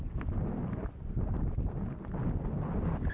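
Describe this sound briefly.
Mountain bike riding over a rough dirt and gravel trail: a continuous low rumble packed with quick knocks and rattles from the bike on the uneven ground, with wind buffeting the microphone.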